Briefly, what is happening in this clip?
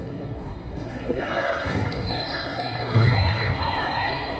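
Basketball bouncing on a hardwood gym floor during live play, with players' and spectators' voices and shouts echoing in a large gymnasium.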